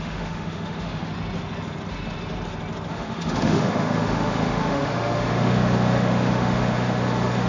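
Briggs & Stratton Vanguard engine of a Groundhog RH12G ride-on vibrating roller running just after a key start. About three seconds in it gets louder and settles into a steadier, even tone.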